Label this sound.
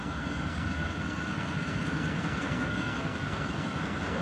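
freight train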